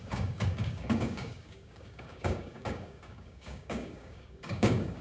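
Foam-padded LARP swords and clubs hitting shields and bodies in a sparring bout: a quick, irregular series of dull thuds and knocks, with the loudest hit near the end.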